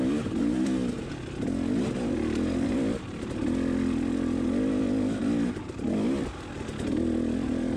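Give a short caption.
KTM dirt bike engine working hard up a steep rocky climb, its revs rising and falling over and over as the throttle is opened and closed.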